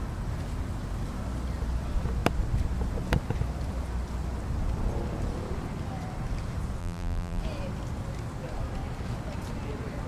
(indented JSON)
{
  "title": "Appalachian State University, Boone, NC, USA - Audio Documentary Sense of Place",
  "date": "2015-09-23 12:10:00",
  "description": "Sanford Mall sense of place recording",
  "latitude": "36.21",
  "longitude": "-81.68",
  "altitude": "984",
  "timezone": "America/New_York"
}